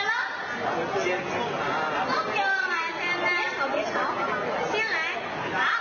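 Speech only: several people talking into stage microphones, their voices overlapping.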